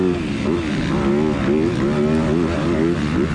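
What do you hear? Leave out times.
Motocross bike engine heard from onboard, revving up and falling back again and again as the rider accelerates, shifts and backs off through corners and straights.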